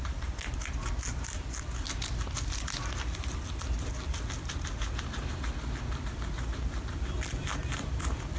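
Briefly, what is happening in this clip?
Two guinea pigs chewing crisp lettuce leaves: quick crunching and tearing clicks in short flurries, over a steady low rumble.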